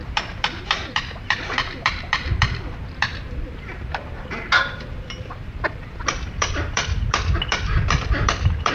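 Hammer-and-chisel taps on a stone wall's old mortar, a quick run of sharp faint clicks, about four a second, pausing for a couple of seconds midway and then resuming.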